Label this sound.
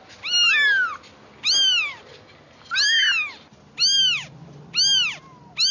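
kitten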